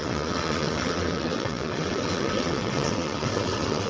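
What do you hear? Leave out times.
Passenger train running at speed, heard from an open coach doorway: a steady rumble and clatter of wheels on rails mixed with rushing air.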